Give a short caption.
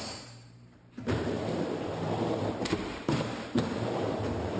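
Skateboard rolling back and forth on a wooden mini ramp, its wheels making a steady rumble broken by many sharp knocks and thuds from the board striking the ramp.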